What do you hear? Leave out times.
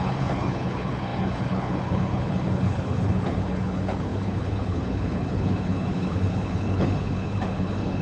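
Multiple-unit passenger train approaching along the platform track, with a steady hum and running noise.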